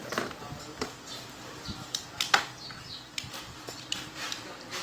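Scattered clicks and light knocks from a small portable radio and its power cord being handled, the sharpest knock about two and a half seconds in.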